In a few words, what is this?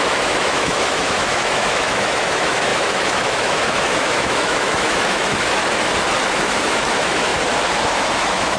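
river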